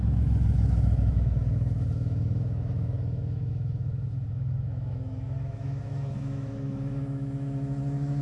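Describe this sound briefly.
Motorcycles passing one after another through a bend, each engine note rising as the bike accelerates away.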